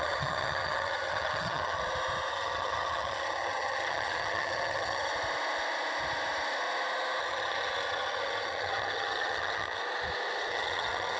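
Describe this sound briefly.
Electric motors and gearboxes of radio-controlled scale construction machines whining steadily, the pitch dipping and rising a couple of times as the machines change speed, with scattered low thuds underneath.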